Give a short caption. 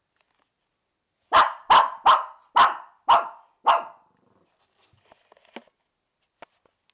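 Shih Tzu puppy barking: two faint short yaps.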